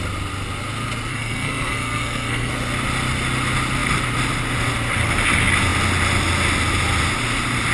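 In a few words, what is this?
ATV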